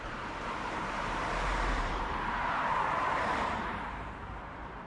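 A van drives past on the road. Its tyre and engine noise swells to a peak around the middle, then fades away over the last couple of seconds.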